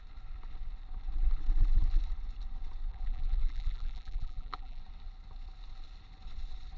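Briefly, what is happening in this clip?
Wind buffeting a chest-mounted action camera's microphone as a mountain bike runs fast down a dirt trail, a rumble rising and falling with the speed, with the tyres' noise on the ground and a few sharp clicks and rattles from the bike.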